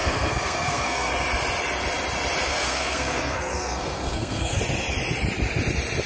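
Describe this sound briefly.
Steady rushing hiss of outdoor wind, with low gusts buffeting the microphone now and then.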